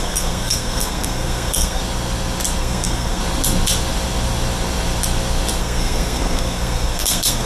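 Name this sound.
lock pick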